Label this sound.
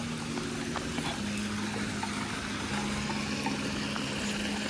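water trickle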